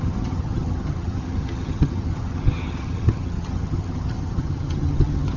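Fingertips tapping lightly on a tabletop as single fingers are lifted and set back down, a few faint irregular taps over a steady low room hum.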